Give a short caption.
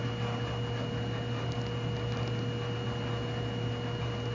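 Steady electrical hum with a faint hiss and two thin steady high tones: the recording's background noise.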